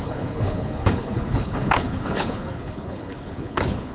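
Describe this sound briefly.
Narrow-gauge electric tramcar running along the track: steady rumble with a low motor hum that rises and fades several times, and irregular sharp clicks of the wheels over rail joints and points.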